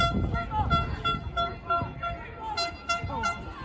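A horn tooting a quick run of short, even blasts, about three a second, for roughly three seconds, over the voices of a football crowd.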